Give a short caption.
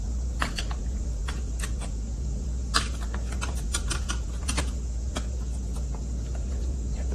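Scattered light clicks and taps of a plastic thermostat front frame and circuit board being handled and turned over, a couple of them sharper. A faint steady low hum lies under them.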